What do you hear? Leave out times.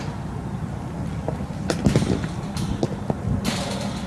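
Batting-practice impacts.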